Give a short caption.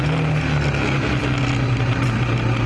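Motorcycle engine running steadily.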